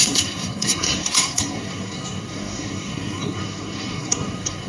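Small sharp clicks and taps of stainless steel and glass tank parts being handled and fitted together: a cluster of clicks in the first second and a half, the loudest about one and a half seconds in, then two faint ticks near the end.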